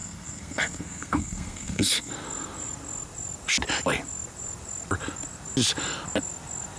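Crickets chirping in a steady, high, finely pulsed trill. A man makes several short breathy vocal sounds between words over it.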